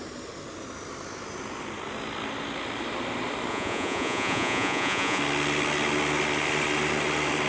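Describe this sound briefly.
Harbour Air de Havilland DHC-3 Otter floatplane's turbine engine and propeller running up at the dock.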